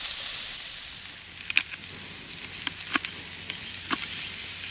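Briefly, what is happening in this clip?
A knife tapping on a wooden cutting board as garlic is cut.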